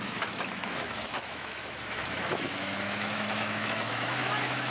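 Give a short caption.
A 4x4's engine revving hard as it ploughs through deep mud and standing water, heard from inside the cab, with the noise of water and mud splashing against the body and windshield.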